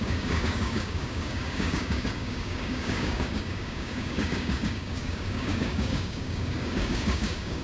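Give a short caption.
Loaded coal train's hopper cars rolling past.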